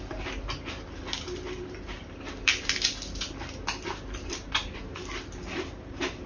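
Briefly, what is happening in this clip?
Close-up eating sounds: chewing and lip smacking.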